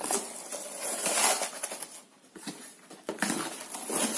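Cardboard box being opened by hand: flaps folded back and an inner cardboard sleeve lifted, giving scraping, rustling cardboard noise in two spells with a short pause about halfway through.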